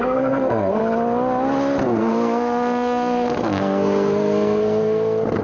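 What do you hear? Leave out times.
Ferrari 488 GTB's twin-turbo V8 through a Capristo aftermarket exhaust, accelerating at full throttle past the listener and pulling away. The loud rising engine note is broken by several quick upshifts.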